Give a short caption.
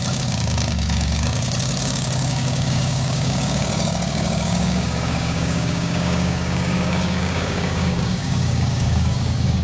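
V8 engine of a 1973 Ford F100 pickup, a Ford FE, heard from inside the cab while the truck is driven.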